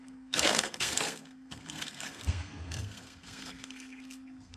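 Washed sapphire gravel being pushed and raked by hand across a metal sorting table: a loud rattling scrape of pebbles about half a second in, then lighter clicks and scrapes of stones. A faint steady hum runs underneath.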